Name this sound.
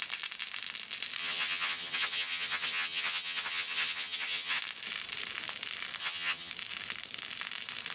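fireworks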